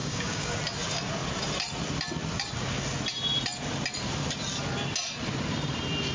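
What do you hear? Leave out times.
A metal spatula strikes and scrapes a flat steel griddle in rapid, irregular clacks as it tosses and chops bread cubes frying in butter.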